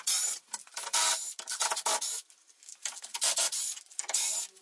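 Cordless drill/driver running in a series of short bursts with a high motor whine, each under a second, as screws are backed out to take up a melamine tabletop.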